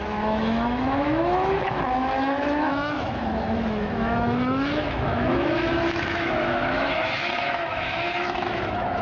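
Cars' engines revving hard on a race circuit, their pitch repeatedly climbing and dropping with throttle and gear changes as the cars are driven sideways in drifts.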